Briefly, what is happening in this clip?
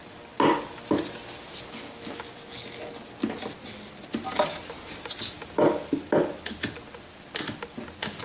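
IRWIN Quick-Grip bar clamps being set and tightened on an air pump's clutch pulley: scattered sharp clicks and knocks of plastic and metal.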